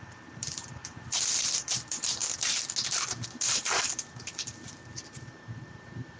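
Foil hockey card pack torn open, its wrapper crinkling in a burst of crackling rustle that starts about one and a half seconds in and stops after about three seconds. A few lighter clicks follow as the cards are handled.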